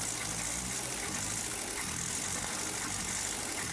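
Starter motor cranking a car engine fitted with polyurethane pistons, turning it over steadily with a pulsing beat but not firing: there is compression, but the engine is short of fuel to catch.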